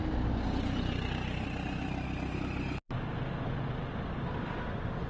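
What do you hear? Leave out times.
LiAZ-677M bus's V8 petrol engine running as the bus drives along the street, with a steady high whine over the engine drone. The bus first pulls away.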